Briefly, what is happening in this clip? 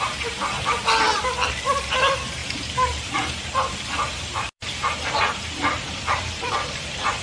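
A flock of American flamingos calling.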